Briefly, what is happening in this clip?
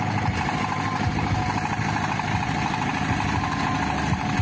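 Engine-driven generator set on a towed trailer running steadily, mixed with idling vehicle engines: a continuous, even drone with no change in speed.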